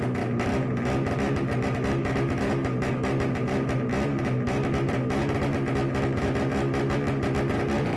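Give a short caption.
Ported Suzuki Satria FU 150 four-stroke single, tuned for drag racing, revved hard through its exhaust.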